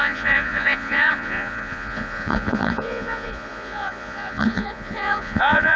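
Voices of people around, with many short high-pitched calls and chatter, and a few sharp knocks partway through.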